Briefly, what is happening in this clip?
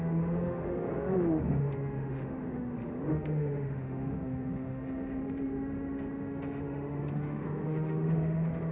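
Ferrari 458 Speciale's V8 engine heard from inside the cabin, revving up and dropping back again and again as the car accelerates and changes gear.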